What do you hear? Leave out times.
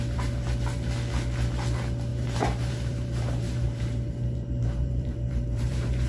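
Black bubble wrap being handled and pulled apart: scattered crinkles and clicks over a steady low hum.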